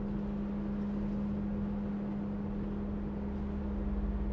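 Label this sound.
vehicle engine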